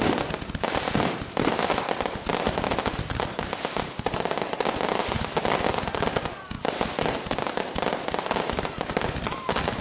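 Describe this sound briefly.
Fireworks finale barrage: many aerial bursts going off in rapid, overlapping bangs with crackling stars.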